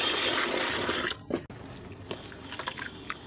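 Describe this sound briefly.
Hands crumbling, scraping and squeezing wet cement chunks in a basin of water, with gritty crumbling, wet squelching and light sloshing.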